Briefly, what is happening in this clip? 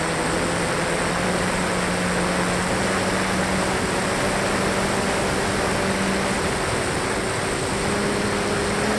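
Onboard sound of a Flyzone Beaver RC plane in flight: its electric motor and propeller drone steadily under loud wind rush on the fuselage-mounted camera.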